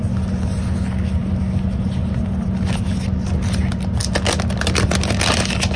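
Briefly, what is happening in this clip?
Clear plastic sleeve of washi paper stickers crinkling and rustling as hands open it and sort through the stickers.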